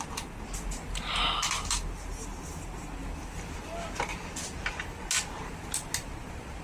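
Scattered light clicks and taps from handling a Logitech G500 mouse and its weight accessories, with one sharper click a little past the middle.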